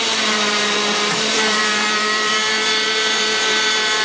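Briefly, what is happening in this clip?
CNC router spindle cutting a profile through wood: a steady whine over the rasp of the bit chewing the board, its pitch sagging briefly several times as the cutter takes more load.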